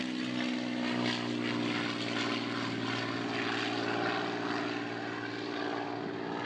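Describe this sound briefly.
P-51 Mustang's liquid-cooled V-12 engine and propeller passing overhead on departure.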